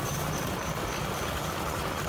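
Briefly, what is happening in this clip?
A motorbike runs along a road with a steady low engine rumble, and wind rumbles on the microphone.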